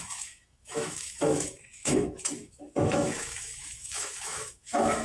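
Spatula working a thick turnip and rice-flour batter in a pan, in irregular strokes about one every half second to second, with a longer stroke a little after the middle. The batter is stiff, firmer than the cook wants it.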